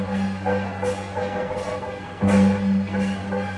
Ln., Tonghua St., Da’an Dist. - Traditional temple festivals
in a small alley, temple festivals, The sound of firecrackers and fireworks
Sony Hi-MD MZ-RH1 + Sony ECM-MS907
Taipei City, Taiwan, 13 February 2012